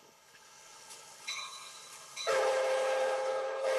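Amtrak F59PHI diesel locomotive's multi-chime air horn, sounding one loud, steady blast that starts suddenly about halfway through.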